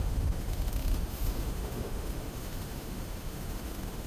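Wind buffeting an outdoor camera microphone, a low rumble that is strongest in the first half second and then eases.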